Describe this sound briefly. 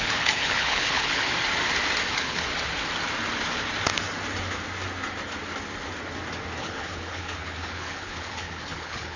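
Postwar Lionel O gauge locomotives with Pullmor motors running on three-rail track under Variac power.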